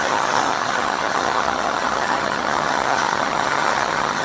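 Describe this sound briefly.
Steady street traffic noise from a dense queue of motorcycles and cars standing at a junction.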